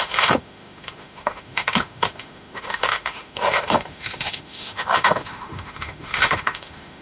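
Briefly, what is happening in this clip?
Release papers being picked loose with fingernails and peeled off the sticky double-sided foam pads on a card window frame.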